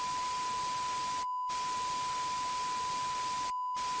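Analog TV static hiss with a steady high test-tone beep running through it, as on a dead channel. The hiss cuts out briefly twice, about one and a half seconds in and again near the end, while the beep carries on.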